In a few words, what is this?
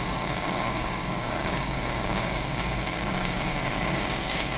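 welder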